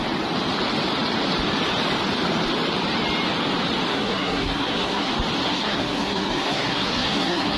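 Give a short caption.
Ocean surf breaking and washing up the beach, a steady rush of water.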